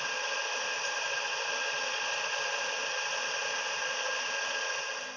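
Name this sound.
cut-off saw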